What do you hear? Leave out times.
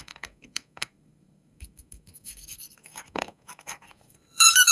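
Squeaky rubber toy being squeezed by hand.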